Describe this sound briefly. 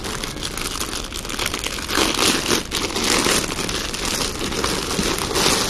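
Thin clear plastic bag crinkling as hands handle it and pull it off folded cloth trousers, in uneven swells.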